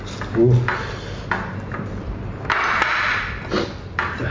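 Metal spoons clinking and scraping on ceramic plates as people eat, in several short sharp clicks, with a louder rush of noise lasting about a second around three seconds in.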